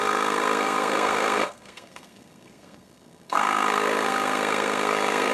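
Desoldering gun's vacuum pump running with a steady hum, in a short pull of about two seconds and then, after a pause, a longer one. It is sucking old solder out of the through-hole pins of the CPU socket.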